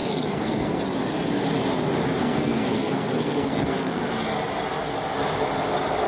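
A pack of ARCA Midwest Tour super late model stock cars running together through a turn, many V8 engines overlapping in one loud, steady din. Several engine notes slide down in pitch as cars go by.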